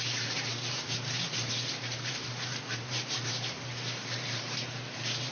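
Hands rubbing body cream into the skin: faint, soft rubbing and light smearing in many short, irregular strokes.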